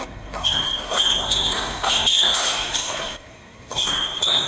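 Celluloid-type table tennis ball knocking against bats and the table top in a quick string of sharp, high-ringing ticks, about three or four a second. There is a short pause a little over three seconds in.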